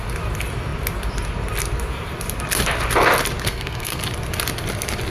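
Small clear plastic zip bag crinkling and rustling in the hands, with light scattered clicks and a sharper click and rustle about two and a half seconds in.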